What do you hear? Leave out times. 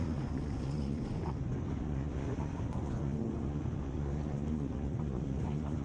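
Several dirt-bike engines running at a race start line, mixed with wind noise on the microphone, steady and loud.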